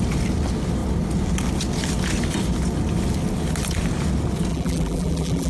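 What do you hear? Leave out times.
Pepper plant leaves and stems rustling and crackling as a hand pushes through them.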